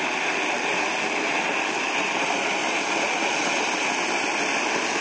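Ground fountain firework (flower-pot type) spraying sparks with a steady rushing hiss.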